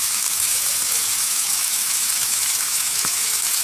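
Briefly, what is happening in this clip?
Chopped peppered bacon frying in a nonstick skillet, its fat rendering out with a steady sizzle that sits mostly in the high range.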